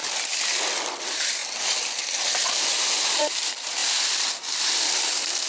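Dry leaf litter crackling and rustling as a metal detector's search coil is swept through it, with one short detector beep about three and a half seconds in. The beep is a metal signal the detectorist ignores, taking such signals for junk like nails or shotgun pellets.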